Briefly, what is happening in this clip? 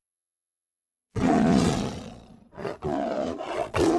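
Lion roaring in bouts.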